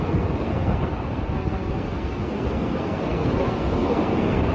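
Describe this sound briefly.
Choppy lake waves washing and splashing, with wind buffeting the microphone.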